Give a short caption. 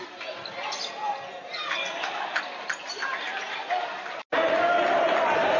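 Basketball being dribbled on a hardwood gym floor.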